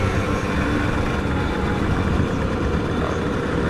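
Motor vehicle engine running at a steady speed on the move, with road and wind noise.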